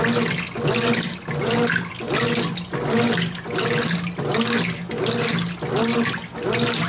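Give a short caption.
Brastemp 16kg BWK16 top-loading washing machine washing a queen-size comforter.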